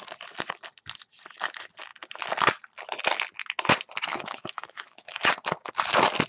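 Wrapper of a Panini Black Gold trading-card pack crinkling and tearing as it is opened by hand: a dense, irregular run of crackles and rustles with brief pauses.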